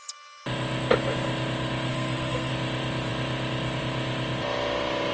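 A steady mechanical running sound with a low hum starts abruptly about half a second in, with a few light metallic clinks over it.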